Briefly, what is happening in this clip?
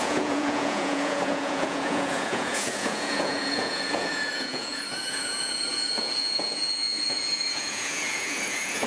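TGV high-speed trainset rolling slowly into the platform, its wheels and brakes squealing in several high steady tones, with irregular clicks of wheels passing over rail joints.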